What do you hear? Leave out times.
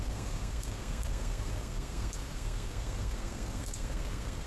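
Computer mouse clicks, about a dozen short, sharp ones at uneven intervals, over a steady low hum.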